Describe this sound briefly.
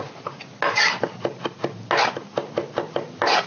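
Chef's knife rapidly chopping parsley on a wooden cutting board.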